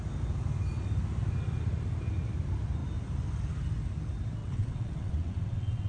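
Dense motor-scooter and car traffic at a busy city junction, heard from a motorbike waiting in it: a steady low rumble of many small engines, with a few faint short horn toots.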